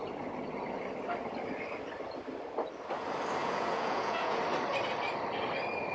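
Old passenger train running on the track, heard from inside a carriage with open windows: a steady rattle and rumble of the wheels on the rails, with a faint high wheel squeal in the second half.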